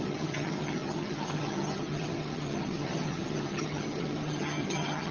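A spatula stirring and scraping thick tomato paste in an aluminium kadai, with scattered light clinks, over a steady low hum.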